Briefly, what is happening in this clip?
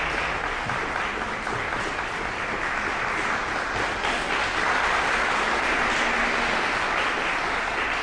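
Concert hall audience applauding steadily.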